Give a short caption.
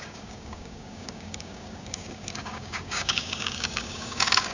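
Irregular scraping and rustling noises.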